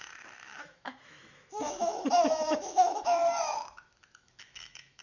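Baby laughing: a run of giggles starting about two seconds in and lasting about two seconds.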